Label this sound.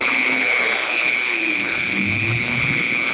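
power tool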